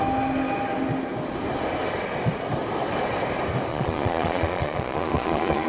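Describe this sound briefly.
PESA Elf EN76 electric multiple unit approaching and running past along the platform, with a steady whine and wheel clicks over the rail joints.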